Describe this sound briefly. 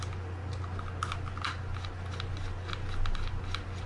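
Scattered small clicks and taps of fishing reel parts being handled and fitted during reassembly of a Daiwa Sealine 300H, over a steady low hum.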